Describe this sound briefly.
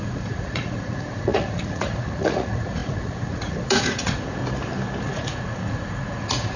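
Pot of pasta heating on a gas stove: a few scattered small ticks and pops over a steady low hum.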